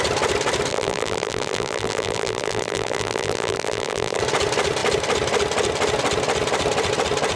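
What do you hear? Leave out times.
Ford Model T cutaway engine turning over, its exposed valves, camshaft and gears making a fast, steady mechanical clatter over a steady hum.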